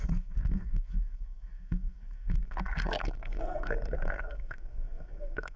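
Water sloshing and bubbling around a camera held at the waterline, with a heavy low rumble and many sharp knocks.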